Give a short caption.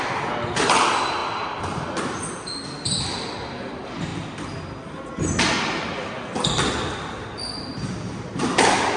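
Squash ball struck by rackets and smacking off the court walls in a rally, sharp hits that echo around the court.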